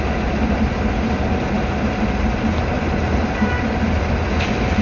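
Steady low rumble of running vehicle engines and traffic, heard while riding in city traffic close behind a transit bus.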